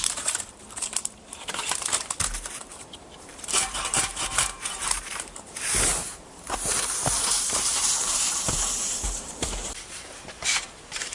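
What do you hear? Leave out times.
Hand saw cutting through dead branches in several bouts of fast, even back-and-forth strokes, with a few sharp knocks between bouts.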